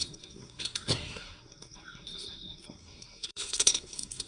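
Scattered light rustles and clicks of handling, over a steady high chirring of insects; about three and a half seconds in there is a sudden break, after which the rustling is louder.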